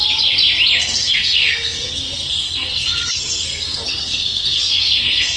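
Nestling songbirds begging for food: a rapid chatter of thin, high, downward-sweeping chirps, the sign of hungry chicks calling to be fed. The chirping thins out about one and a half seconds in and picks up again near the end.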